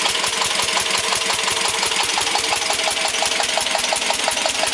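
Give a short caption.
Lister-style slow-speed diesel generator engine running on vegetable oil under load, with a loud, even chuffing beat. It is noisy because it has no intake silencer and very little exhaust silencing.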